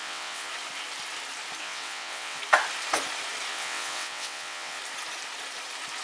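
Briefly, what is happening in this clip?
Duck pieces frying in a pan, a steady sizzling hiss.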